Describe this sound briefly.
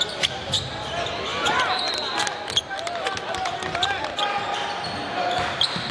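Basketball being dribbled and bouncing on a hardwood gym floor, many short sharp bounces, over echoing voices of players and spectators in the hall.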